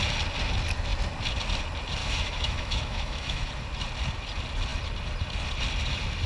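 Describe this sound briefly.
Wind rushing over the camera microphone of a motor scooter riding along an expressway at speed, over a low rumble of engine and road.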